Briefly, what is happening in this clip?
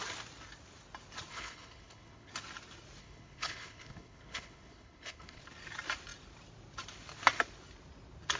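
A garden hoe chopping and scraping into weedy soil.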